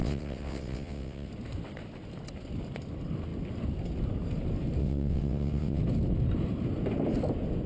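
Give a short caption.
Wind buffeting a helmet-mounted camera's microphone as a downhill mountain bike runs down a dirt and gravel track, with rumble from the tyres and scattered clicks of stones and rattling parts.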